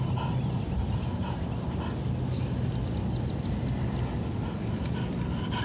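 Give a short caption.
French bulldog panting steadily.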